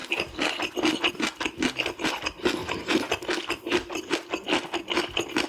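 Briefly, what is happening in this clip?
Close-miked eating sounds: rapid, wet chewing clicks and mouth smacks as spicy stir-fried squid, pork and noodles are chewed, with occasional slurps.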